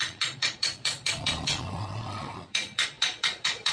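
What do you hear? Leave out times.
A hammer tapping a steel socket that sits on a ball bearing in a bench vise.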